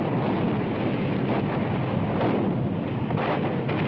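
Dense, steady rumble of a battle soundtrack, as of an artillery barrage and heavy vehicles, with a few faint sharper cracks from about one and a half to four seconds in.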